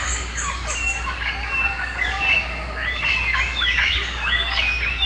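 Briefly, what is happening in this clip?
Several birds calling and singing together, a busy mix of quick repeated chirps and whistles of different pitches.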